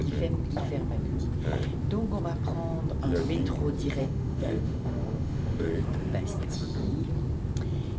Brussels, Midi Station, on the way to Paris